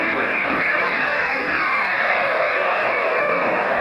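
Aircraft engines running loud and steady as the plane passes low overhead, with a high whine that falls in pitch as it goes by.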